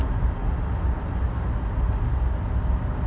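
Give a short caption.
Inside the cab of a 1988 Dodge Raider driving along a street: steady engine and road rumble.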